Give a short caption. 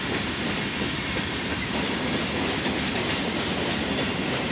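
Freight train of open-top coal hopper cars rolling steadily past at close range: a continuous noise of steel wheels running on the rails.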